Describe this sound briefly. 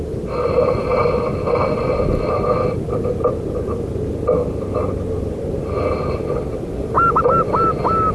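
Zebra dove cooing.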